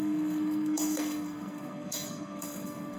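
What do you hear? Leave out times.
An air fryer running with a steady hum, under about half a dozen light clinks of a metal spoon against a stainless steel mixing bowl as a pasta salad is tossed.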